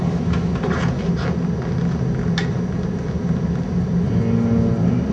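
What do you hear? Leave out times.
Room tone.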